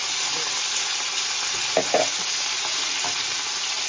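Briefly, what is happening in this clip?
Food sizzling in hot oil in a wok.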